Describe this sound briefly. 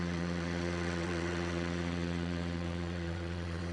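Saab 340's General Electric CT7 turboprops and propellers droning in the cabin during the climb after takeoff.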